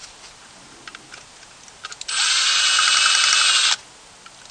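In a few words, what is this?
power drill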